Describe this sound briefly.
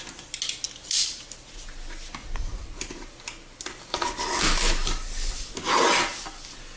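Hands handling trading cards and a sealed card box, with scattered soft rustles and scrapes.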